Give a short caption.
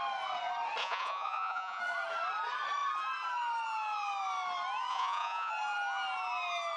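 Several fire-truck sirens wailing at once, each rising and falling in pitch out of step with the others, so the wails overlap without a break.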